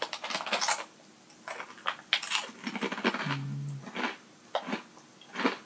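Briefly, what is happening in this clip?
Funyuns onion-flavored corn snacks being crunched and chewed close to the microphone.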